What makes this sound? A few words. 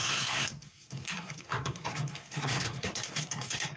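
power drill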